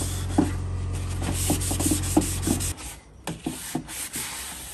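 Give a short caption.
Sandpaper rubbing on the wooden boat hull in fast, continuous strokes.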